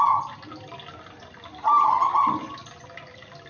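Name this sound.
aquarium water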